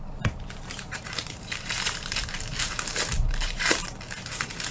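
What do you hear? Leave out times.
Foil wrapper of a Bowman baseball card pack being torn open and crinkled.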